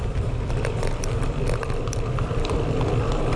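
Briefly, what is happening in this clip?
Steady low rumble of a bicycle rolling over asphalt, carried through a GoPro solidly mounted on the bike seat.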